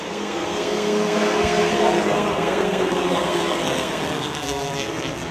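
A pack of Dirt Devil class compact race cars at speed on a dirt oval, many engines running at once. The sound swells as the pack passes about two seconds in, then eases off.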